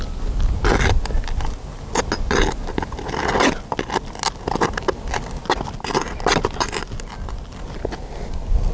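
A metal pry bar scraping and clicking under stiff asphalt shingles as an old shingle is worked loose from a nail still holding it. The scrapes are irregular, with a few sharper snaps.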